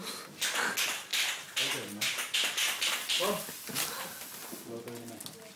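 Young people laughing in breathy, snickering bursts, two or three a second, with a few short voiced giggles, fading toward the end.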